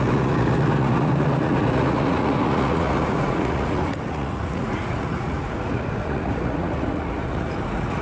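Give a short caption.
Diesel shunter D9521 running, heard from on board.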